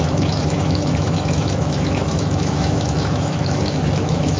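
Chicken gravy simmering in a kadhai on a gas flame: a steady sizzle full of small pops and sputters, with a low steady hum underneath.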